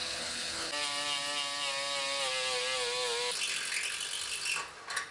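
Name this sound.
angle grinder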